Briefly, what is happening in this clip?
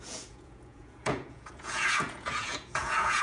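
Hand plane with a 55-degree frog cutting a chamfer along a wooden molding-plane blank: a few short scraping strokes of the iron taking thin shavings, with a quieter gap between the first stroke and the rest.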